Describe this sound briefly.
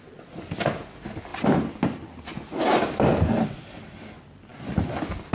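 A cardboard box being handled and turned over by hand: irregular knocks, taps and rubbing against the card.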